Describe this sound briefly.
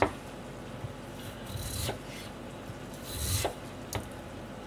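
Kitchen knife cutting the skin off a daikon radish on a plastic cutting board: about six short rasping slices and light knocks, spaced irregularly.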